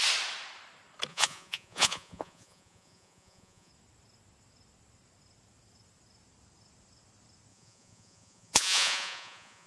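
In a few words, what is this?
rifle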